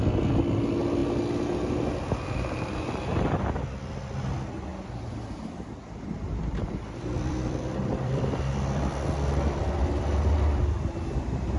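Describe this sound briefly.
Johnboat's outboard motor running under way in shallow water, its engine note rising and easing off with the throttle as the boat gets up on plane. Wind buffets the microphone throughout.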